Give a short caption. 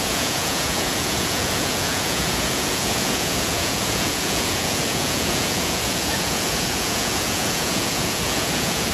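Waterfall plunging into a pool: a steady, unbroken rush of falling water.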